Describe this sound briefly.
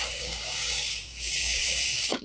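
Knife blade slicing through moulded kinetic sand: a long series of short gritty, scraping hisses, one per cut, with brief pauses between and an occasional sharp click.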